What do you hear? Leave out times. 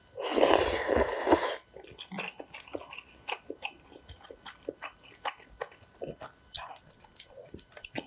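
Person eating instant noodles in soup: wet chewing and soft clicks throughout.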